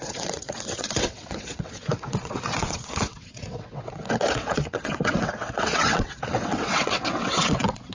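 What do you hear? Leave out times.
A trading-card blaster box being ripped open by hand: its plastic wrap and cardboard tearing and crinkling. A few sharp clicks come first.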